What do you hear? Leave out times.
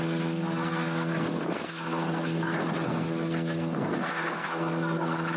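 Pressure washing: a water jet hisses against a truck, swelling and easing as the wand moves, over a steady engine drone.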